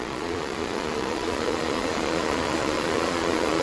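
A bank of six 120 mm computer fans mounted under a car's engine lid, running flat out: a steady whooshing hum of moving air with a faint tone in it, growing slightly louder over the first couple of seconds.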